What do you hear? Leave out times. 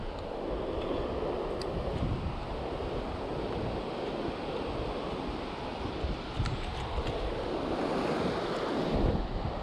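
Ocean surf breaking and washing up a sandy beach, swelling and easing in long surges, with wind buffeting the microphone.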